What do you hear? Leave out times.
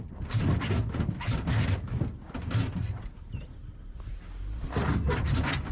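Boat and trailer jolting down a bumpy boat ramp: irregular bumps, knocks and rattles over a low rumble, uneven in loudness throughout.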